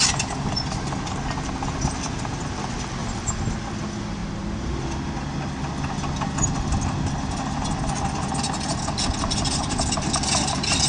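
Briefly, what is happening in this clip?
Miniature crawler bulldozer's diesel engine running steadily under a continuous rapid clatter of tracks and stone as it pushes and spreads rock.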